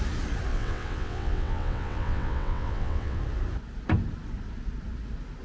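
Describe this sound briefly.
Outdoor traffic ambience: a steady rumble of road vehicles, changing abruptly a few times.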